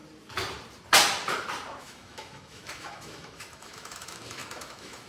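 Footsteps and small knocks as people pass through a doorway, with one sharp, loud knock about a second in that rings out briefly, followed by lighter ticks and clicks.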